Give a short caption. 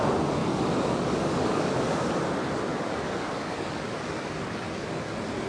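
Heavy Pacific Ocean surf: large waves breaking and washing up the beach, the surf noise swelling and easing several times as the waves come in.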